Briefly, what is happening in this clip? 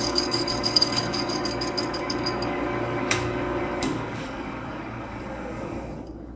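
Metal lathe running while a boring bar cuts inside an aluminum transmission adapter housing: a steady machine hum with a high whine.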